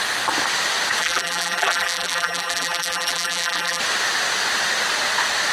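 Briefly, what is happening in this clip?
Steady rushing water noise, from the river beside the camp or rain.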